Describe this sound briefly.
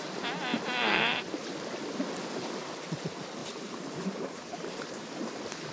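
Water rushing and lapping along a sailing yacht's hull as it moves, with wind buffeting the microphone.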